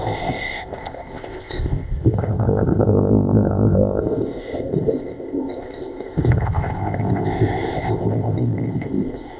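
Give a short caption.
Underwater, muffled breathing of a diver or snorkeler filming.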